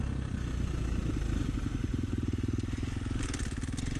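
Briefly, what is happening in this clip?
KTM 350 SX-F's single-cylinder four-stroke engine running under a varying throttle as the bike rides a dirt motocross track, its pitch rising and falling. Short clatters of dirt and stones come from under the tyres.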